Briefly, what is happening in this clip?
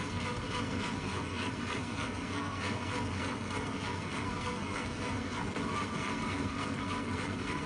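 A steady mechanical hum from a small motor or fan running evenly, with a low drone under a broad hiss.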